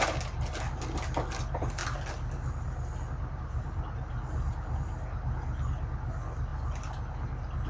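Foil-lined snack bag crinkling as a hand rummages in it for about two and a half seconds, then a few faint crunches of chewing over a steady low hum.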